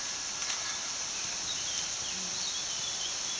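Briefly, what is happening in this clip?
Outdoor field ambience: a steady high hiss with scattered small bird chirps.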